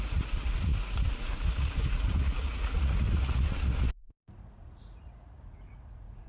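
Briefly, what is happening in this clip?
Wind buffeting the microphone of a camera carried on a moving bicycle.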